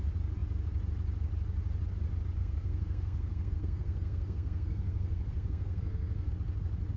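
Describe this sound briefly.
A narrowboat's engine running steadily, a low, even throb.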